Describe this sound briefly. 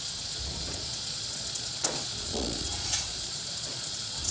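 Sliced onions and green chillies sizzling in hot mustard oil in a kadai: a steady frying hiss with a few faint ticks.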